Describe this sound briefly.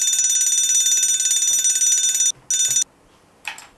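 Alarm clock ringing.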